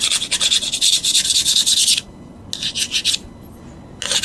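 Edge of a metal ruler scratching the silver coating off a scratch card in quick back-and-forth strokes: a long run of scraping, a short burst about halfway through, and another run starting near the end.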